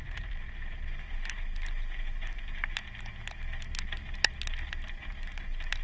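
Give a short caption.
A Jeep Wrangler's engine running as it drives over a wet, rocky trail.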